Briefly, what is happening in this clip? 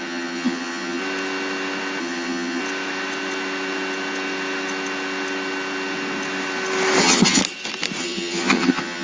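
Steady electrical hum with several tones.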